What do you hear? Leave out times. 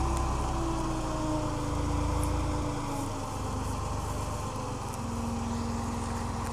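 Tractor engine running a log splitter.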